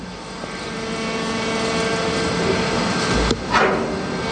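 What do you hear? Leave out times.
Railway workshop machinery running: a steady mechanical noise with a hum that comes in three spells, each stopping abruptly.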